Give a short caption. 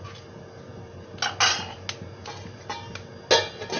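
Corn kernels sizzle in butter as a metal spatula stirs and scrapes around an aluminium kadhai, with a few sharp metallic knocks.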